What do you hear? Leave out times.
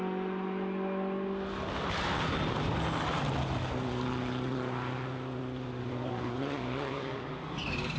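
Rally cars driven hard past the microphone, one after another: engines revving up and down through gear changes and lifts, with the engine note sometimes held steady at high revs.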